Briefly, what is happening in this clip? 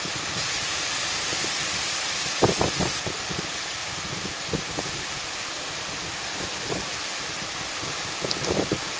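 Fairly strong onshore wind buffeting the microphone over the steady wash of small surf breaking on a sandy beach, with a few sharper gusts.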